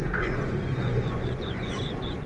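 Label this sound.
birds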